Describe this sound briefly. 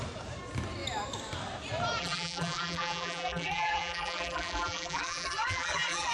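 A basketball bouncing on a hardwood gym floor as it is dribbled up the court, in the echoing space of a gymnasium.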